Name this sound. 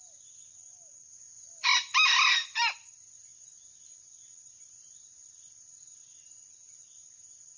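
junglefowl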